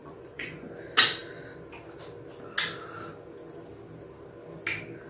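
Mouth sounds of eating fufu and light soup: four short, sharp eating noises a second or two apart, the loudest a little over a second in.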